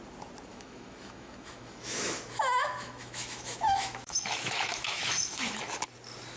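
Baby crying: a short wail about two and a half seconds in, then broken fussing cries and whimpers that stop shortly before the end.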